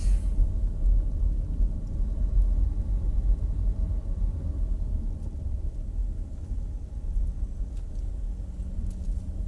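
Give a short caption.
Steady low rumble of a car being driven, heard from inside the cabin: engine and road noise while moving.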